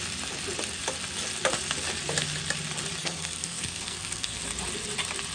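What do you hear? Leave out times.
Minced garlic sizzling as it is sautéed in a metal wok with boiled chicken feet, stirred with a metal spatula that scrapes and clicks against the pan now and then over the steady hiss.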